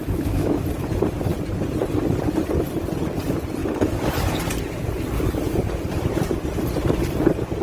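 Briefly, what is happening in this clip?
Inside a moving passenger bus: steady engine and road noise, with occasional sharp knocks and rattles from the body.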